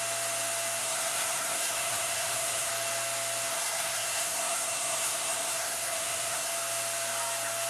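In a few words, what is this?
CNC mill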